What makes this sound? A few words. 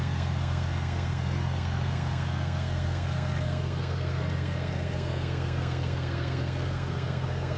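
tractor engine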